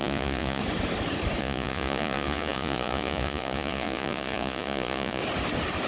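Ocean surf washing over the shallows and breaking offshore: a steady rushing noise, heaviest in the low end.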